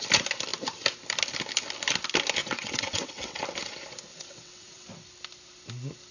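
Paper bag of granulated sugar being unrolled and opened: dense crinkling and crackling of stiff paper for about four seconds, then it stops.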